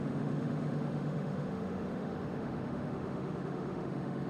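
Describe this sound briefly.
Steady low mechanical drone with a fast, even flutter, like an idling engine or motor, holding level throughout.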